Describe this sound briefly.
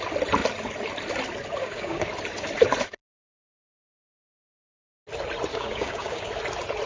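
Water rushing steadily out of the open end of a black plastic pipe into a shallow burn, as the pipe is flushed to scour it clear of peat.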